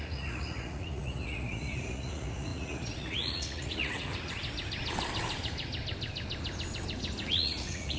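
Wild birds calling: a few short rising whistled notes and a fast, even trill of about nine notes a second lasting several seconds, over a low steady background rumble.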